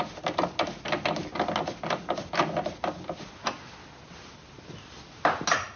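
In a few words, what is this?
ratchet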